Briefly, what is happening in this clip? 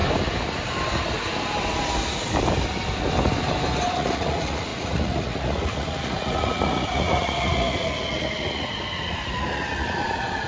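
JR West electric commuter train running past close by, its wheels rumbling and knocking over the rail joints.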